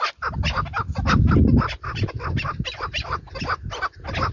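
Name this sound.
chukar partridge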